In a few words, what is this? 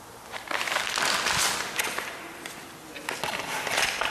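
footsteps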